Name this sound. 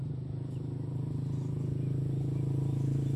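engine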